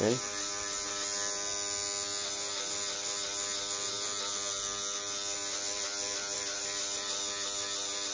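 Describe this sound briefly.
Electric hair clipper with a No. 2 guide comb, lever closed, running with a steady hum while it cuts through short hair, blending out the line left by the No. 1 guard in a fade.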